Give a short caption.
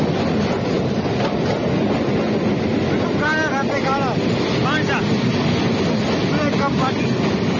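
Narrow-gauge toy train carriage running through a long tunnel: a loud, steady rumble of wheels on rail.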